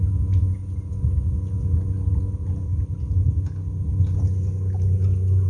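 Solar-powered boat under way: its electric drive hums steadily over a low rumble.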